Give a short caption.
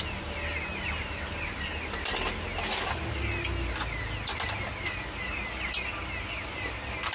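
Oyster shells and a spoon clicking now and then against ceramic plates, about seven sharp clicks, over a steady low rumble and a constant patter of small high bird chirps.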